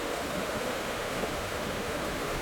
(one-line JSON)
{"title": "Lanyang River, 員山鄉中華村 - Stream after Typhoon", "date": "2014-07-25 14:07:00", "description": "Stream after Typhoon, Traffic Sound\nZoom H6 MS+ Rode NT4", "latitude": "24.70", "longitude": "121.65", "altitude": "84", "timezone": "Asia/Taipei"}